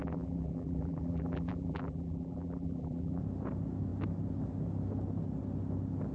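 A car ferry's engines droning steadily under way, with wind buffeting the microphone in short crackles and the rush of the wake along the hull.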